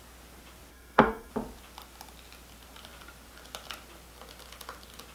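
Kitchen handling of a glass mixing bowl and a spatula while pie filling is poured into a pie shell. There is a sharp knock about half a second in and a lighter one just after, then light clicks and scrapes of the spatula against the bowl as the filling is scraped out.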